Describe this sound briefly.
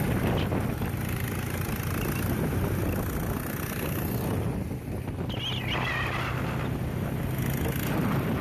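Go-kart's small engine running steadily at speed, with wind noise rushing over the microphone.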